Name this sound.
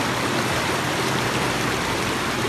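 river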